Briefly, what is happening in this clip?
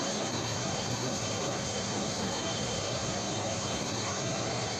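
Corbett Waterfall pouring steadily, an even rushing noise of falling water.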